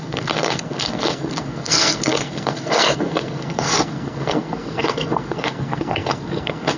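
Close-up chewing of a mouthful of salted napa cabbage wrapped around raw oyster and kimchi filling: irregular wet crunches as the firm cabbage leaf breaks up between the teeth.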